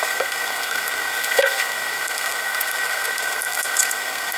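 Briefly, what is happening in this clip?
Screwdriver and screws on a steel front panel as it is being unscrewed.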